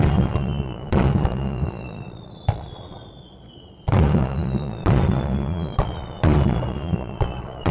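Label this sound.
fireworks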